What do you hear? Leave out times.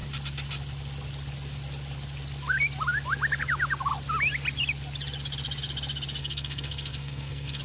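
Juvenile white-rumped shama singing in short phrases.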